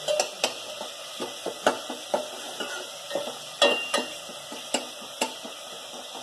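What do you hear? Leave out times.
Long steel ladle stirring and scraping onion, garlic and ginger paste as it fries in mustard oil in an open pressure cooker. A steady sizzle runs under irregular scrapes and clinks of the ladle against the pot.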